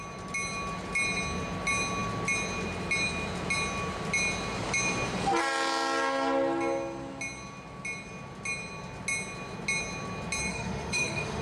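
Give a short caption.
EMD GP38-3 diesel locomotives approaching a grade crossing, sounding the horn in the long-long-short-long crossing pattern. The last long blast is the loudest. Under the horn the crossing signal bell rings steadily and the diesel engines rumble.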